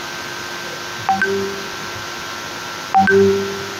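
A faint chime sounding twice, about two seconds apart and louder the second time: each is a quick double strike followed by a short ringing tone that fades away.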